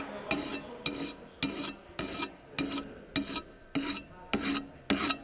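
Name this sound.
scrubbing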